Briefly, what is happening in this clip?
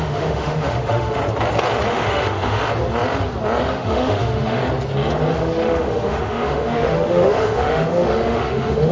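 Toyota Land Cruiser engine revving up and down again and again while the SUV spins donuts, with its tyres squealing on the tarmac.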